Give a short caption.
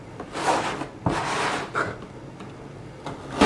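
Blade of a Brous Blades Silent Soldier knife slicing along the edges of a cardboard Priority Mail box.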